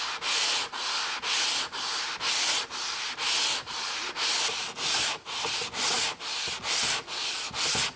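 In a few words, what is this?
sanding board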